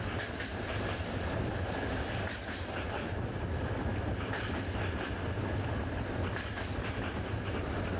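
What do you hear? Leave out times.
Passenger train rolling along the track, heard from on board.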